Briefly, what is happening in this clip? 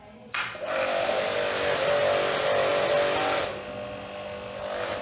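StarQ ST W4 Pro electric pressure washer running, its motor and pump humming under the hiss of the spray jet.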